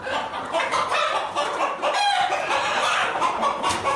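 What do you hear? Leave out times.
A flock of Kadaknath chickens clucking, many short calls overlapping without a break.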